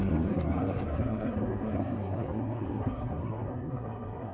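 Helicopter flying overhead, a steady rotor and engine drone that slowly fades.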